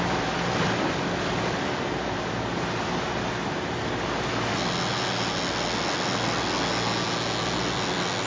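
Rushing wake water and wind around a catamaran's stern under way, over the steady low hum of its engines. About four seconds in, a fast high ratcheting buzz from a big-game fishing reel's clicker starts as line pays out, stopping near the end.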